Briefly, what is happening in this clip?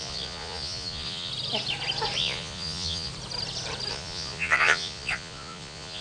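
Domestic chickens making quiet, scattered clucking sounds.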